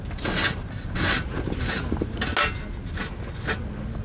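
Metal tongs scraping and clinking against a campfire stand and a metal ember-snuffing pot as the embers are cleared into the pot. A few short rasping scrapes, with a sharp metallic clink about two and a half seconds in and a lighter one near the end.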